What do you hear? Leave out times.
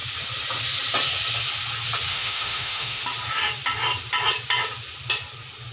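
Hot ghee tempering (tadka) of cumin, mustard seeds and dried red chillies sizzling as cooked sambar is poured into it.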